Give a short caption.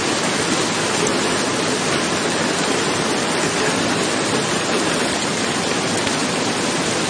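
Rain falling steadily: an even, unbroken hiss of water.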